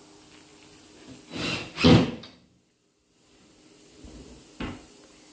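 Kitchen cabinet door being worked: a loud double knock of the door closing about one and a half seconds in, then a short sharp click of a door a few seconds later.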